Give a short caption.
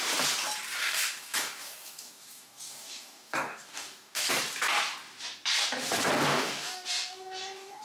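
Non-stick Tefal pans and pots knocking and clattering against each other and the table as they are lifted out of a cardboard box and stacked, with packing and cardboard rustling between the knocks.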